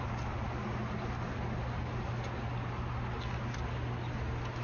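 Steady low mechanical hum with a few faint light clicks.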